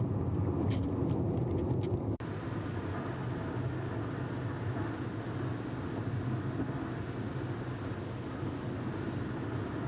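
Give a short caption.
Steady cabin noise of a 2011 Hyundai Elantra cruising at about 80 mph: tyre, wind and engine noise.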